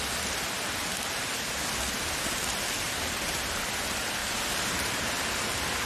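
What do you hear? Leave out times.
Steady hiss of swimmers splashing in a race, mixed with the crowd noise of an indoor pool.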